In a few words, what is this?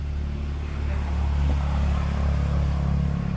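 vehicle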